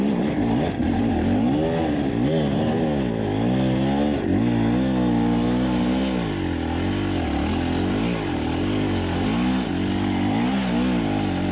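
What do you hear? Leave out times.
Two-stroke enduro dirt bike engine being ridden hard, its revs rising and falling over and over as the throttle is worked.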